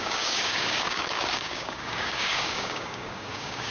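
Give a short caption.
Rustling and shuffling of a person moving about inside a small nylon tent.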